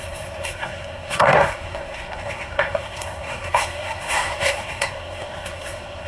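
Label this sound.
butter wrapper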